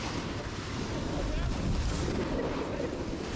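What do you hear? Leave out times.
Skis sliding and scraping over packed snow, with wind noise on the microphone.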